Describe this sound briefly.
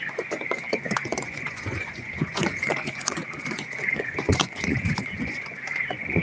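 Rain falling.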